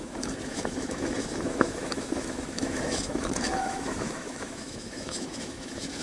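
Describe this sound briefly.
Mountain bike descending a rough dirt downhill trail: chain and frame rattling and tyres on dirt and dry leaves.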